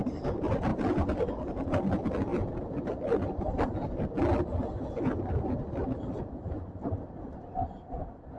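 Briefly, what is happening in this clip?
Osaka Metro Midosuji Line subway train running through a tunnel, heard from inside the car: wheels rattling and clicking on the rails.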